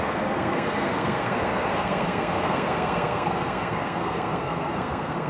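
Tokyo Metro 9000 series subway train pulling out of an underground station: a steady rumble of wheels on rail with a faint motor hum, as the last cars pass and the train heads into the tunnel. The noise eases slightly near the end.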